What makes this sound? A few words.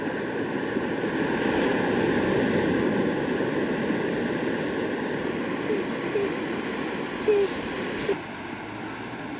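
ocean waves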